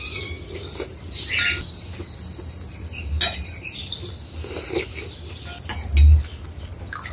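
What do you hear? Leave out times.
Small birds chirping steadily in the background, with a few sharp clinks of cutlery against a bowl and two dull thumps during a meal.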